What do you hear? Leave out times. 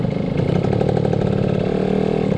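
Motorcycle engine running steadily while riding.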